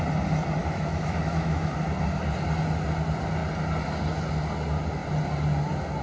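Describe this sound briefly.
Jet ski engines running steadily at high revs to drive water up through hoses to flyboards: a continuous drone with rushing water spray.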